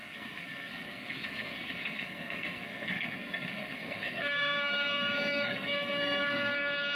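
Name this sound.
locomotive horn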